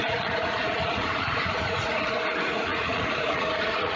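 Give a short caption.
A belt-driven rig running steadily: an electric motor turning a gearbox and two generators through V-belts.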